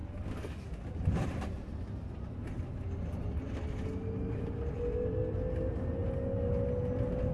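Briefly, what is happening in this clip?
Cabin sound of an Olectra K7 electric bus on the move.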